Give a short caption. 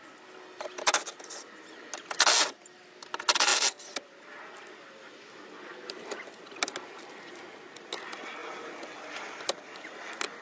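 Fasteners being worked loose from a car's plastic under-engine splash guard: scattered small metallic clicks and clinks.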